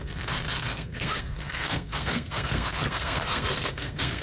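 A scissor blade being worked back and forth inside a green styrofoam block to bore a channel for a popsicle stick, the foam scraping and rubbing against the metal in a run of irregular strokes.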